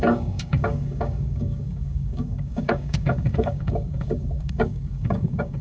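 Hand screwdriver turning screws into a steel safe door: irregular small clicks and scrapes of metal, over a steady low hum.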